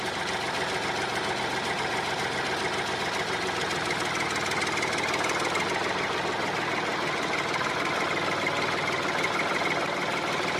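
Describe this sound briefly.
Tractor engine sound running steadily at an even pace, with no change in speed.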